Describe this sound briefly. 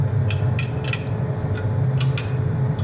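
Pillar drill running with a steady low hum.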